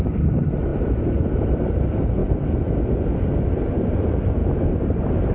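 Electric mountain board rolling on asphalt: steady wind buffeting on the microphone and tyre rumble, with a faint high whine from its belt-driven Flipsky 6384 brushless motors.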